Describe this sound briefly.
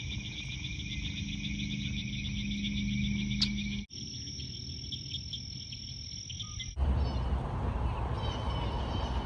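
Steady chorus of insects calling, with a low steady hum underneath and a few sharp clicks.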